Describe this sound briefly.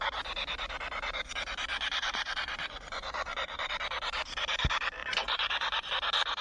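SB7 Spirit Box sweeping through radio stations: a steady hiss of radio static from its small speaker, chopped into rapid pulses as it jumps from station to station.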